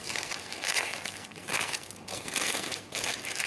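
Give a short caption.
Aluminium foil crinkling faintly in irregular bursts as it is peeled open from a freshly oven-roasted beetroot.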